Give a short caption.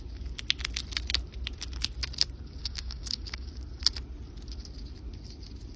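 Eastern chipmunk gnawing open a peanut shell held in its paws.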